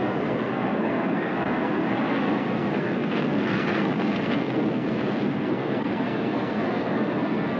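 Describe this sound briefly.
Ballistic missiles launching from their silos: a continuous rushing rocket-exhaust rumble.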